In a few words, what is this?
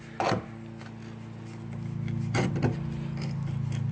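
pliers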